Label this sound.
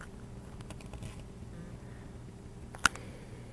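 click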